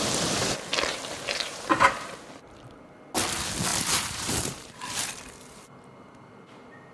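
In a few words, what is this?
frying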